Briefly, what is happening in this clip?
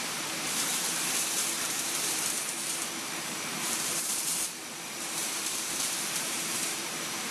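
MIG welder arc crackling and sizzling steadily on 16-gauge steel, the buzzing spatter of short-circuit transfer, with a few brief dips in level.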